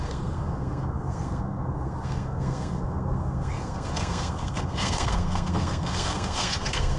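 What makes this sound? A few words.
metal flashing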